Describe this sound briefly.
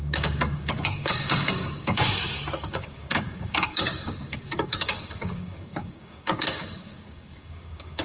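A wrench clicking and clinking on metal at irregular intervals as the steel brake line fitting is loosened from the flexible brake hose at its bracket.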